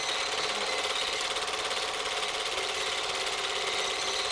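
Steady fast mechanical rattle of a Super 8 film projector running, heard on the film's transferred soundtrack.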